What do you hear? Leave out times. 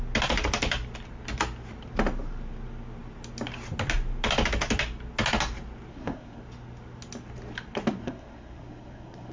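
Typing on a computer keyboard: short bursts of quick key clicks with pauses between.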